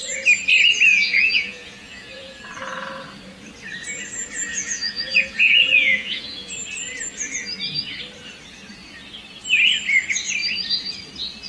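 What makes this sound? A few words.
songbird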